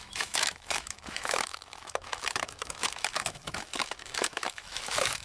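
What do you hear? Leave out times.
Justin Stampede leather cowboy boots stomping on and grinding an empty clear plastic pastry container against concrete. The thin brittle plastic crunches and crackles continuously, with many sharp cracks as it splits and flattens.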